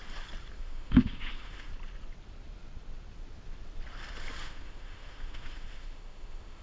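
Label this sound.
reeds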